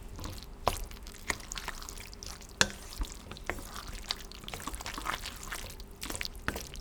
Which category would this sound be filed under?
Sound effects > Objects / House appliances